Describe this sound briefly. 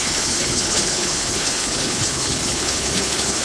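Peas and spices frying in hot oil in a pot, sizzling steadily.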